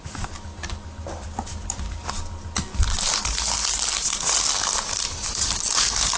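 A trading-card pack wrapper crinkling and tearing as the pack is opened by hand, starting about two and a half seconds in. Before that there are only a few faint clicks from cards being handled.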